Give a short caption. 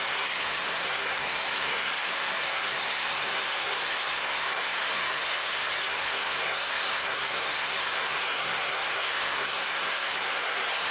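Steady cockpit noise of a Boeing 737-800 taxiing, its CFM56-7B jet engines at idle, heard as an even hiss with faint steady high whines.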